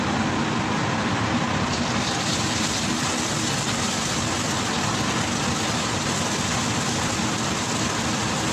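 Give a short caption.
Restaurant gas wok burner running steadily under a wok, with egg sizzling in hot oil as it is stirred with a metal ladle.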